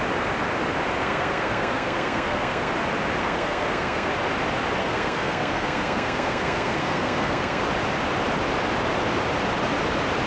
Soundscapes > Nature
Manzanita, 03/2025, close to waves with sea foam
Sounds of sea foam at the very beginning, then mostly just wave sounds.
beach, field-recording, manzanita, ocean, oregon, seafoam, water, wave